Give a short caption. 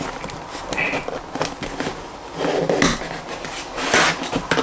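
Cardboard motherboard box being handled and opened: scattered taps, knocks and rustling of the packaging.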